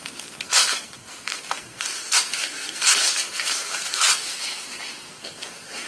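Gift wrapping being crinkled and torn open by hand: several sharp crackles and tears at irregular moments, with quieter rustling between them.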